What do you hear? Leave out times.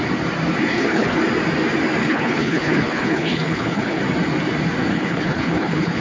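Steady roar of a commercial kitchen's wok range and exhaust hood running.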